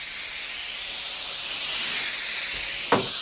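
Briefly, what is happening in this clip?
Bug-repellent grenade spraying with a steady, high-pitched hiss that slowly grows louder.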